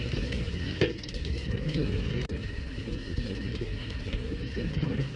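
Fishing boat's engine running steadily under a hiss of water spray, with one sharp knock about a second in.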